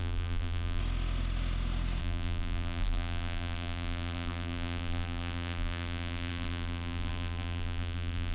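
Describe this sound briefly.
Case SR130 skid steer loader's 49 hp diesel engine idling steadily.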